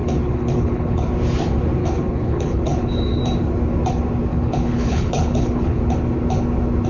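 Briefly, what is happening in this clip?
Stylus tapping and clicking on the glass of an interactive touchscreen display during handwriting: light, irregular clicks over a steady low hum.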